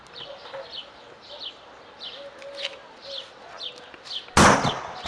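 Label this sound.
birds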